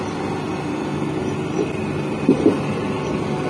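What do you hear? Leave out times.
Pesa Elf electric multiple unit pulling away from a station platform.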